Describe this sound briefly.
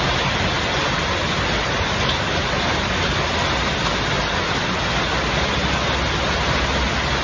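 Heavy rain pouring steadily, a dense even hiss with no let-up.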